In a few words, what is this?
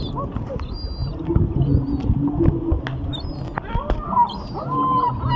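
gull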